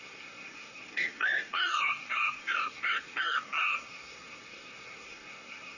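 Three-week-old Brazilian Terrier puppy whimpering: a quick run of about eight short, high, wavering cries, starting about a second in and stopping after about three seconds.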